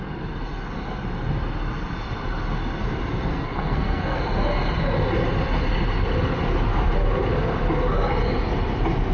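A train moving slowly through the station, its running noise building steadily.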